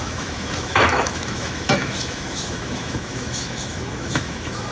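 Pan of stew simmering on the stove with a faint steady sizzle, and a sharp knock of a utensil against the stainless steel pan about a second in, followed by a smaller one a second later.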